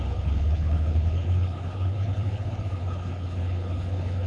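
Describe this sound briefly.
Heavy diesel truck engines pulling under load up a steep grade: a steady low drone whose pitch shifts now and then, with a few brief sharp hisses or clicks.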